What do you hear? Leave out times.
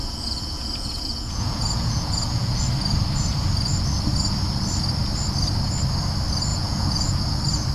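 Crickets and other insects chirping in a steady high chorus, with rapid even pulses.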